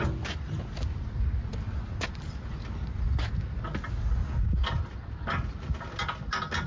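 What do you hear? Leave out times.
Wind buffeting the microphone, with scattered metallic clanks and rattles as a dirt bike is pushed up the ramp of a Mototote M3 hitch carrier and settles into its wheel chock.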